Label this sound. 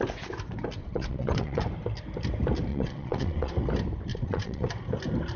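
footsteps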